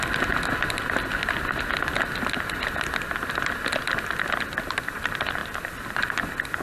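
Hard rain: raindrops tap irregularly on the action camera's case over a steady rushing hiss of wind and wet road. The rush fades gradually as the motorcycle slows.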